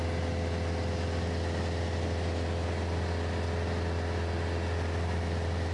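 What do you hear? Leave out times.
Single-engine light aircraft's engine and propeller droning steadily in cruise, heard inside the cabin: a deep, unchanging hum with a constant higher tone over it.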